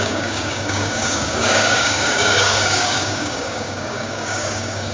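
Jaggery melting in boiling water in a steel saucepan, bubbling and hissing as it cooks down into syrup. It swells louder for a second or so about one and a half seconds in, over a steady low hum.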